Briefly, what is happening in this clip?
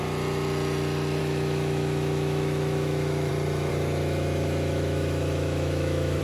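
Freshly overhauled MerCruiser 8.1-litre (496 cu in) big-block V8 marine engine running, exhausting through a wet exhaust hose.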